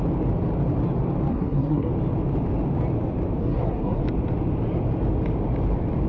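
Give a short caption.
Steady, loud cabin noise of a jet airliner on descent: engine and airflow heard from inside at a window seat beside the engine, with a few faint ticks.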